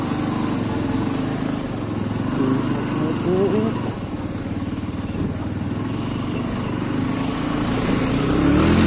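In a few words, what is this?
motorcycle engine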